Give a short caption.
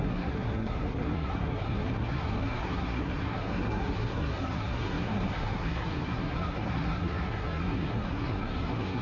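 A vehicle driving at steady speed: a constant rumble of engine, road and wind noise on the microphone.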